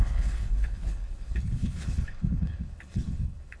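Low road and tyre rumble inside the cabin of an electric Tesla Model 3 towing a travel trailer, with no engine sound, and a few faint light ticks; the rumble eases in the last second.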